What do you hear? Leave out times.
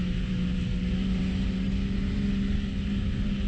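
Snowmobile engine running under way. Its drone slides lower in pitch as the machine slows.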